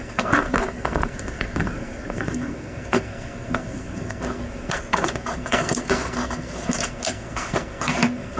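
Light, irregular clicks and taps of small tools and tablet parts being handled during screen-replacement work. The clicks come sparsely at first and more thickly in the second half.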